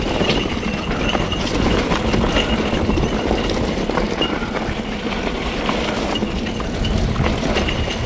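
Mountain bike rolling down a rocky dirt trail: tyres crunching over loose stones, with the bike rattling and knocking sharply over bumps and a harder knock near the end.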